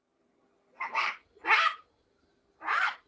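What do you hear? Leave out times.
A woman imitating a chicken with her voice: four short chicken-like calls.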